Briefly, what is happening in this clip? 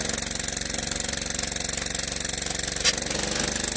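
Small gasoline engine of a transfer pump running steadily, still on choke just after its first cold start of the year.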